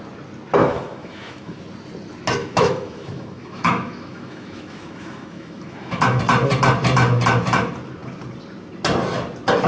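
Metal pans, plates and utensils clattering as the künefe is turned over to cook its other side: a sharp clank about half a second in, a few scattered knocks, then a quick run of rattling in the middle and more knocks near the end.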